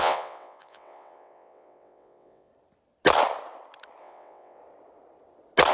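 Three single shots from a North American Arms .22 mini-revolver, a few seconds apart, each sharp report followed by a long fading echo. A faint double click follows each shot.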